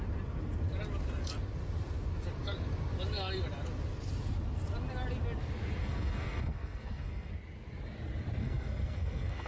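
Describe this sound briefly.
Steady low road and engine rumble of a moving car, heard from inside the cabin, with soft voices now and then.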